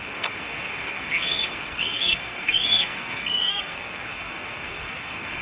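Bald eagle calling: four short, high, whistled notes about two-thirds of a second apart, each sliding up and then holding, over a steady hiss, with a faint click just before them.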